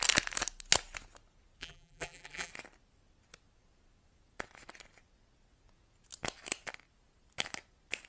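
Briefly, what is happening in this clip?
Kinder Joy eggs being opened by hand: foil seals peeled and torn off the plastic halves, with crinkling packaging and sharp clicks of the plastic shells and spoon. It comes in irregular bursts.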